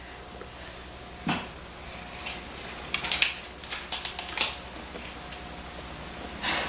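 Scattered light clicks and a few short scraping hisses, from matches being struck and handled to light candles on a birthday cake, over a steady low hum.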